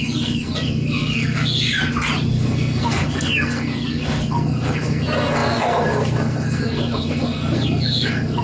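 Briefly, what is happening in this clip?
Chickens clucking, a continuous chatter of many short calls, with a few sharp knocks now and then.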